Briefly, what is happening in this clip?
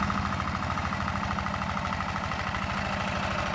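Single-cylinder diesel engine of a two-wheel hand tractor running steadily as it drags a leveling implement through wet paddy mud.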